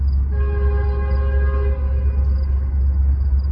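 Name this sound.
train horn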